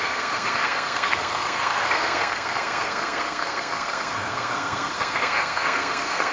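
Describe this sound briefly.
Honda CBF125 single-cylinder four-stroke engine running on the move, heard through steady rushing air noise.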